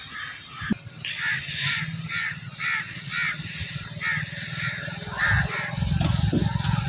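A crow cawing over and over, about two caws a second for several seconds, with a single sharp click about half a second in.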